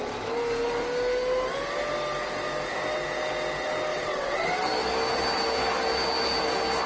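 Electric stand mixer running, its motor whining steadily as it mixes cookie dough. The pitch creeps up slightly, then dips and steps higher about two-thirds of the way through before holding steady.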